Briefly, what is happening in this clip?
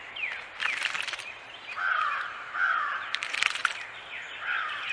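Carolina wrens calling in long, fast series of short repeated notes, punctuated by brief splashes as a wren bathes in the bird bath.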